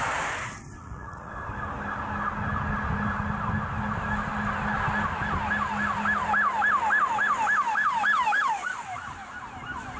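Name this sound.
police siren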